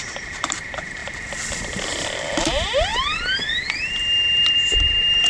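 Metal detector sounding over a buried target: its tone sweeps up in pitch about two and a half seconds in and then holds a steady high beep. A steady high hum runs beneath it.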